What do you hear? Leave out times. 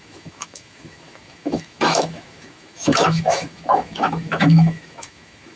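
Domestic sewing machine making a few slow stitches in short bursts, with light ticking and a faint motor hum, as the fabric is eased back under the presser foot.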